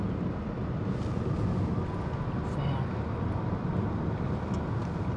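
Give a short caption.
Steady road and engine rumble heard inside the cabin of a moving car, without any change in pace.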